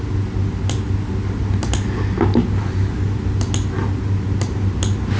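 Scattered, irregular clicks of a computer mouse and keyboard as the cover design is edited in Adobe Illustrator, over a low steady hum.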